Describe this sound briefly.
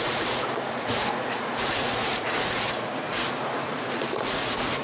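Aerosol spray paint can hissing in repeated bursts, with short breaks between passes and an occasional faint click.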